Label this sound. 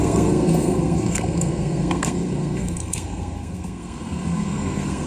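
blade scraping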